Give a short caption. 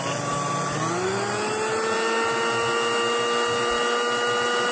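Sunbeam Mixmaster 12 stand mixer running, its electric motor and gears turning the beater spindles with a steady whine.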